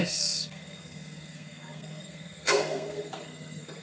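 Steady hum of a ceiling fan running, with an excited shout right at the start and another short exclamation about three seconds in.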